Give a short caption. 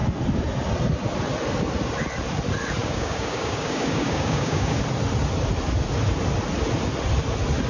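Sea surf washing steadily, with wind buffeting the microphone.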